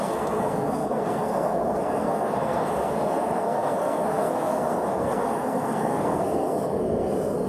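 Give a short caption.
Two propane torches firing into a small crucible melting furnace, a loud steady roar.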